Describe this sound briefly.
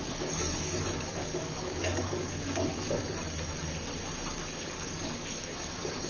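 Lentil fritters (piaju) deep-frying in hot oil in a cast-iron pan, a steady sizzling and bubbling.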